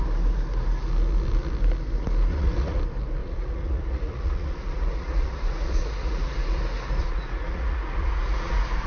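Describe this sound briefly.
Steady rumble of riding on a bicycle: wind buffeting the handlebar camera's microphone and tyres hissing on wet tarmac.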